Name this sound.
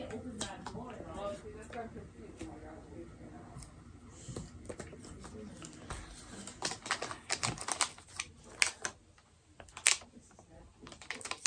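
packaging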